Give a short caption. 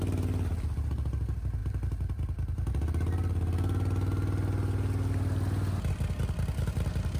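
A vehicle engine running hard, a fast pulsing drone.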